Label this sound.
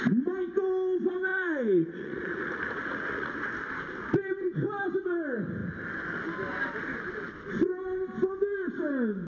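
PA announcer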